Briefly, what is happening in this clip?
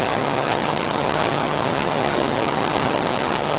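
Steady, even background hiss, like an open microphone's noise floor, with no speech.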